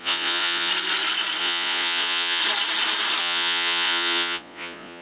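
Countertop blender running, blending a liquid mixture: it switches on about a third of a second in, runs steadily for about four seconds, then cuts off.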